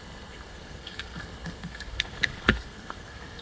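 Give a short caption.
American robin bathing in a shallow bird bath: faint, scattered splashes and drips of water, with a flurry of louder splashes late on.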